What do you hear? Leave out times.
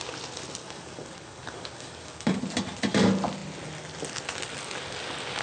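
Steady low sizzling hiss of drained rice in a hot, lightly oiled pot on the stove.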